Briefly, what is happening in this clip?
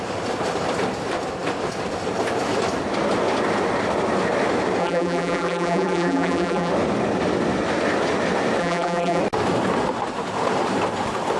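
Two-foot narrow-gauge train running along the track, heard from an open carriage: a steady rumble of wheels on rail with fast, dense clattering.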